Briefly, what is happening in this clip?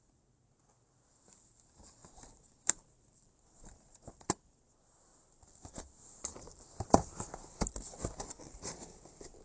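Plastic DVD cases and packaging being handled.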